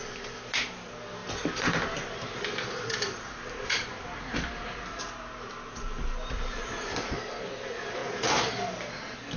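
Scattered sharp clicks and taps, four loud ones spread over several seconds, with faint rustling between: objects being handled on a desk.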